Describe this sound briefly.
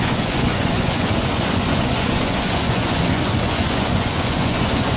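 Pulling tractor's several supercharged, methanol-fuelled Ford V8 engines running steadily together at a loud idle.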